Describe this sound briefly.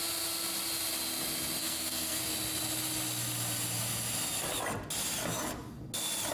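DeWalt power drill with a 9/64-inch bit drilling through the sheet metal of a pickup bed's pillar.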